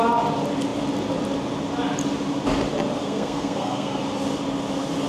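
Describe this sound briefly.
Steady low mechanical hum of indoor room tone, like ventilation or air conditioning.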